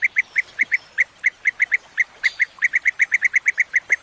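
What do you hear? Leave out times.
European bee-eaters calling.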